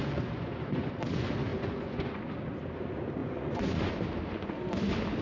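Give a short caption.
Aerial fireworks shells bursting in a display.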